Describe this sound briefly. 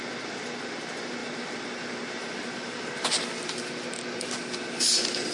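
Steady engine and ventilation hum heard inside a slow-moving bus.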